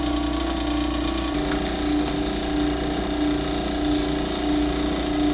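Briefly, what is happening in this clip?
Steady low hum of a hydraulic leather-cutting (clicker) press, its motor running while the press head is idle.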